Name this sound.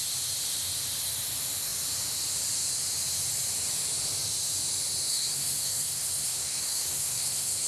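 spray gun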